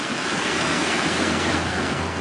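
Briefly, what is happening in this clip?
Small waves washing onto a rocky cobble shore.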